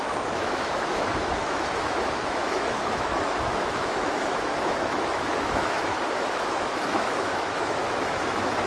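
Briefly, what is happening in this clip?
Steadily flowing stream water, an even rushing.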